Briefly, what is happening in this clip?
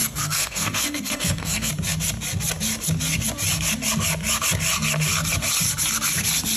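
Sandpaper rubbed by hand over a metal trailer rim in quick, rhythmic back-and-forth strokes, scuffing the old finish dull so the paint will stick.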